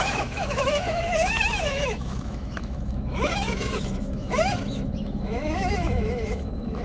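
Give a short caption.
Electric motor and gearbox of an Absima Sherpa RC crawler whining, rising and falling in pitch with the throttle, with several quick rising spin-ups, as it crawls over rocks, with short clicks of tyres on stone.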